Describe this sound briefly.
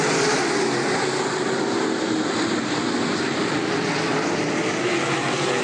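A pack of UMP dirt modified race cars' V8 engines racing around a dirt oval, loud and continuous. The engine notes rise and fall as cars pass and circle the track.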